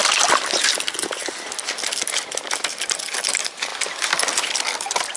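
Thin first ice, about half a centimetre thick, crackling and breaking in a dense run of small cracks as a hooked pike splashes and is drawn across it, with one sharper crack about three seconds in.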